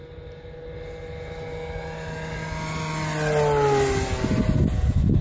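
Electric RC model Pilatus PC-9 making a pass: the whine of its Turnigy G110 brushless motor and three-blade 16x10 propeller grows louder as it approaches, then drops in pitch as it goes by about three and a half seconds in. Low rumbling follows near the end and is the loudest part.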